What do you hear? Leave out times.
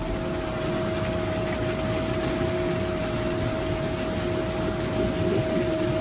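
Vervaet Beet Eater 625 self-propelled six-row sugar beet harvester running while lifting beets: a steady mechanical noise with a constant whine through it.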